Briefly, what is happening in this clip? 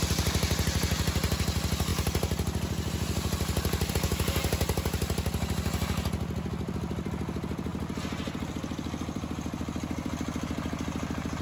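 A homemade table circular saw driven by a stationary engine runs steadily.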